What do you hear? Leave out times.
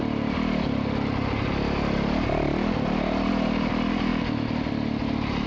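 Dirt bike engine running under way along a dirt road, its pitch rising and falling several times as the throttle is opened and closed.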